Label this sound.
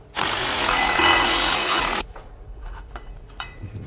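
power tool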